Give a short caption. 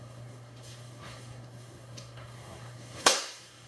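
Pages of a book being leafed through with faint rustles and flicks.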